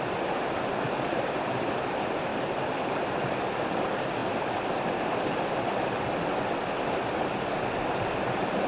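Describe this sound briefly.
Shallow rocky stream flowing over stones in riffles: a steady, even rush of water.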